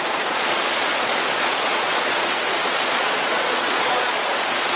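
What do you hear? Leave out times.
Waterfall pouring through a hole in the rock and splashing into a shallow plunge pool: a steady, even rush of falling water.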